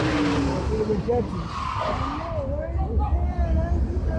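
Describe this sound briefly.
Street traffic.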